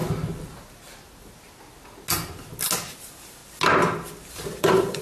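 Sharp wooden knocks and cracks, five in a few seconds, as willow rods for a round basket base are pierced with an awl.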